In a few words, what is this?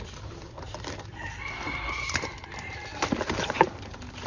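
rooster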